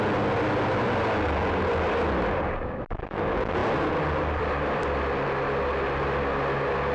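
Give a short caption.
Engine and propeller noise of a low-flying aircraft heard on board: a loud, steady drone with several tones that waver up and down in pitch.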